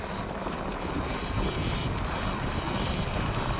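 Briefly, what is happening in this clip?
Continuous rumbling, rattling noise on a GoPro's microphone as it is carried along a rough trail, with many small clicks and knocks and a strong low rumble.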